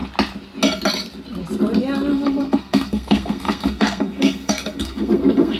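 Metal spoon clinking and scraping against a glass bowl in quick, irregular taps while stirring icing sugar into egg white to make a stiff meringue mixture.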